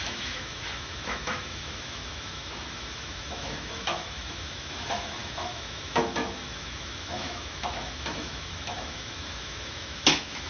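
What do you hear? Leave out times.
Miele canister vacuum cleaner running with a steady rushing hiss as its hose nozzle sucks dirt out of an old box fan's motor bay.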